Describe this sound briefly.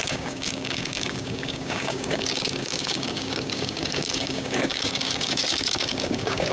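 Irregular light clicks, taps and rustles of small hardware being handled: bolts, fender washers and nuts being fitted finger-tight through a plastic bandwheel shield, with the plastic shield knocking and scraping as it is moved.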